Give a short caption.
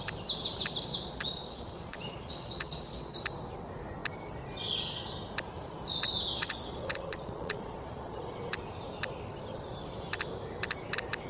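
Outdoor birdsong ambience, with several birds chirping and trilling over a soft background hiss.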